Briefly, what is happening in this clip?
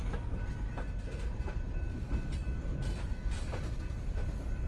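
Slow freight train of tank cars rolling past: a steady rumble of steel wheels on rail, with irregular clicks and clunks as the wheels cross rail joints.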